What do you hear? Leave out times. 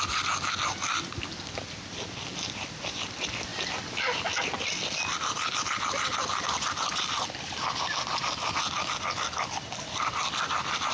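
Domestic geese feeding at the water's edge, their bills pecking and nibbling at grass and mud in quick runs of clicks. The runs come in several bursts with short pauses between.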